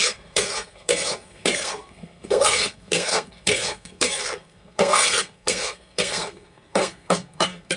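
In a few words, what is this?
spatula stirring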